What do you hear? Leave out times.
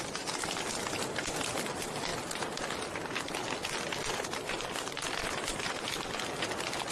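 Wood fire crackling in a fireplace: irregular sharp pops and snaps from burning logs over a soft hiss.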